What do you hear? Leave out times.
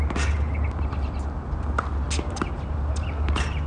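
Tennis ball bounced and struck by racquets on a hard court.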